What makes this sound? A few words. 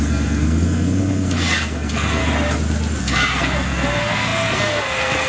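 car engine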